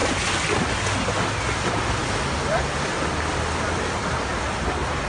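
Steady wash and sloshing of floodwater around a person wading through knee-deep water in a flooded street, with wind on the microphone.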